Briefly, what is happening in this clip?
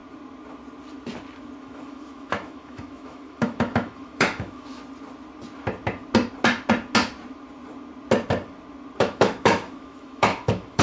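Mallet tapping the Freelander 2 rear differential's crown wheel carrier housing home into the casing: dozens of sharp knocks, mostly in quick runs of two to six with short pauses between, over a steady low background hum.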